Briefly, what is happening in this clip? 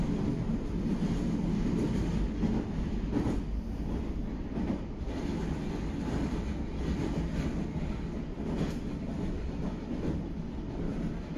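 Meitetsu 9500 series electric train running, heard from aboard: a steady low rumble with repeated knocks of the wheels over rail joints.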